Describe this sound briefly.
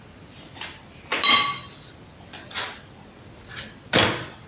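Kitchen utensils knocking and clinking against metal cookware.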